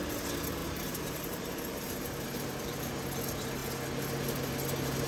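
Steady whirring hum of a car's front wheel and tyre spinning freely at about 30 mph on a lift, with the engine and drivetrain running in gear and a low drone holding steady. This is the wheel where vibration in the coil spring points to a worn wheel bearing.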